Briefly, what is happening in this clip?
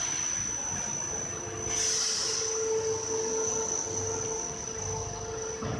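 Paper-pulp egg tray production line machinery running, its drying-line chain conveyor moving: a steady machine hum under a high steady whine.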